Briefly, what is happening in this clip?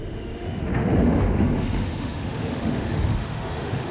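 Wind and rushing water around an ocean-racing yacht driving through heavy seas.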